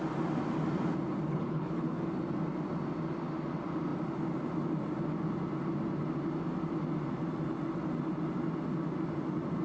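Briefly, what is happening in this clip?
Steady cabin noise of a McDonnell Douglas MD-11 airliner in cruise, heard inside the cabin at a window seat beside the wing-mounted turbofan engine: an even, low rushing drone of engine and airflow.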